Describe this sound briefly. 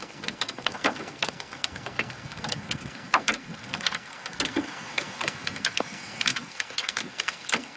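Thunderstorm sound.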